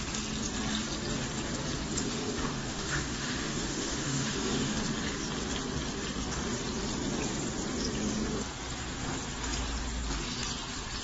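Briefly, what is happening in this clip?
Chopped tomatoes and onions sizzling in olive oil in a nonstick frying pan while being stirred with a silicone spatula.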